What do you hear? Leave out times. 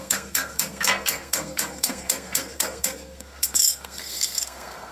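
Hand tools working on a sheet-metal furnace blower housing.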